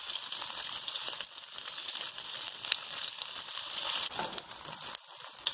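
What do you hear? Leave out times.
Shrimp-stuffed tofu cubes frying in shallow oil in a nonstick pan, a steady sizzle as each side is browned golden. A few light clicks from metal tongs turning the cubes.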